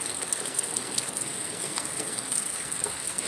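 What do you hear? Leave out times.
Steady night-time outdoor ambience: a continuous high hiss with faint scattered ticks.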